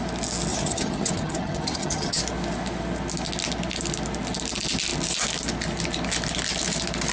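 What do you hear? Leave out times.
Hockey card pack wrapper being torn open and crinkled by hand.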